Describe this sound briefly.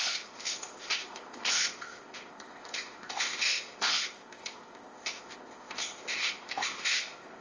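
BoomCo toy dart blasters firing Smart Stick darts again and again: a quick, irregular series of sharp pops and clacks, with darts striking the plastic shield target.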